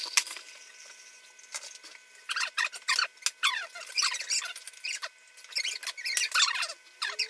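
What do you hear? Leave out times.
Children slurping instant cup noodles, in quick squeaky sucking bursts, with chopsticks and spoons clicking against the bowls and cups.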